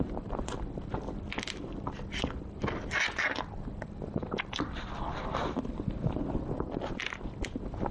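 Close-miked eating of cookie-crumb cream cake: many sharp, irregular wet mouth clicks and smacks while chewing, along with a metal spoon cutting into the cake.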